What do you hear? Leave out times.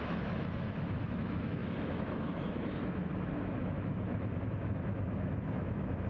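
Boeing 747-400 freighter's four jet engines at takeoff power on the takeoff roll: a loud, steady jet roar.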